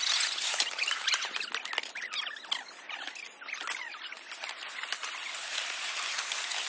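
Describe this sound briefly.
Many small birds chirping and twittering together at once, with scattered light ticks.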